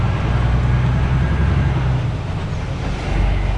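Truck's diesel engine running steadily, heard inside the cab, as a low even hum over a hiss of road noise.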